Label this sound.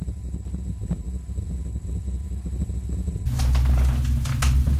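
drone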